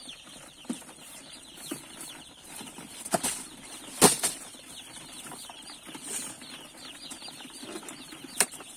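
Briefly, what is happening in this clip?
A crowd of day-old broiler chicks peeping continuously, many short high cheeps overlapping. Scattered knocks and rustles break in now and then.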